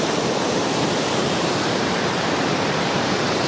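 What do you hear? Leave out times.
Fast river water rushing steadily, a continuous roar with no distinct events.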